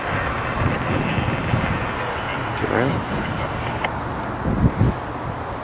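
A distant CSX SD40 diesel locomotive runs as it approaches, making a steady low drone under wind noise on the microphone. Brief faint voices come about two and a half and four and a half seconds in.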